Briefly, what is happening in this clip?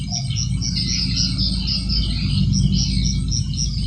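Night chorus of crickets and other insects, several overlapping trains of rapid high chirps going on steadily.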